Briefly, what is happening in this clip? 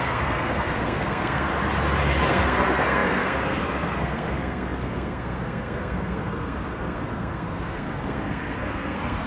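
Road traffic: several cars pass one after another on a city street, each a slow swell of tyre and engine noise over a steady low rumble.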